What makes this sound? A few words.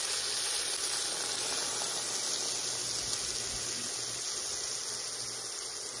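frying pork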